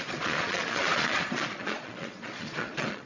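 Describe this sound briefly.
Toy packaging being handled and opened.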